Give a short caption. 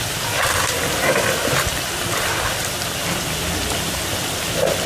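Spinach pakoras deep-frying in a pan of hot oil: a steady sizzle with a few short, louder crackles scattered through.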